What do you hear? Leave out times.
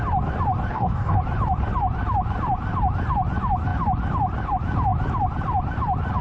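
Fire apparatus sirens on an emergency response.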